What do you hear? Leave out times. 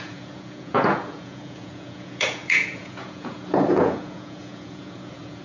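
Cylindrical batteries being pulled out of a spring-loaded plastic battery charger and handled: six short, sharp clicks and clacks, the last four in two quick pairs.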